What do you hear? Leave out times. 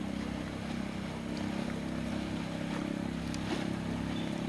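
Motorboat engine running with a steady, even drone, with a couple of faint clicks.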